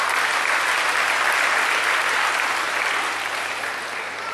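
A large crowd applauding, coming in strongly at once and slowly dying away.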